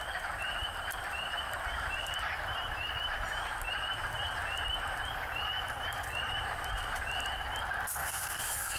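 Frogs in the first spring chorus, calling together in a dense, continuous chatter. Over it, short rising peeps repeat about twice a second, and a brief hiss comes near the end.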